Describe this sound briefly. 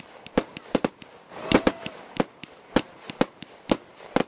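Aerial fireworks going off in rapid volleys of sharp bangs and crackles.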